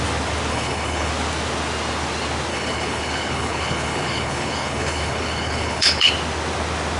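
A handheld training clicker clicks once about five and a half seconds in, a sharp double click as it is pressed and released, marking the horse touching the target. Faint short chirps and a low steady rumble lie underneath.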